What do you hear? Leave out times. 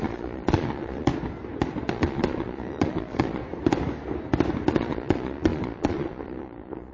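Aerial fireworks going off.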